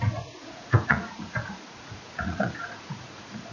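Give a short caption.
Computer keyboard being typed on: irregular bursts of keystroke clicks with short pauses between them.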